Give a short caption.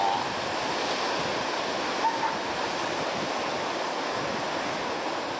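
Ocean surf washing in over rocks and swirling through a rock pool, a steady rushing wash.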